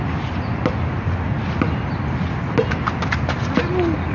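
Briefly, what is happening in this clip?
Basketball bouncing on a hard court.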